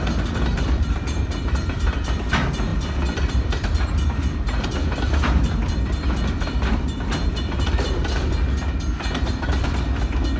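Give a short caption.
Open-top freight cars rolling past: a steady heavy rumble of steel wheels on rail, with scattered sharp clicks and clanks as the wheels cross rail joints.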